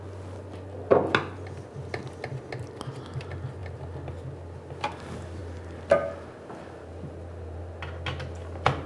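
Scattered light clicks and clinks of small metal parts, uneven and a second or so apart, as motor leads with crimped ring terminals are fastened back onto a variable-frequency drive's terminal block. A steady low hum runs underneath.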